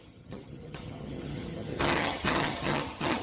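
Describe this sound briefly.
Pneumatic impact wrench hammering on a lower control arm bolt in short bursts.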